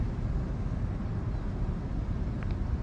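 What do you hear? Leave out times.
Steady low rumbling outdoor noise.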